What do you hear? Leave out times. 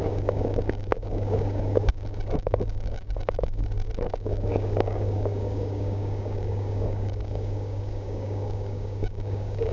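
Aquarium pump running with a steady low hum and a rumble beneath it, with scattered light knocks.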